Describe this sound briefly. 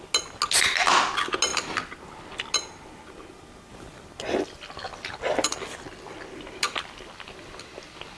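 Table sounds while eating: chopsticks and cutlery clinking on plates and glass, with chewing.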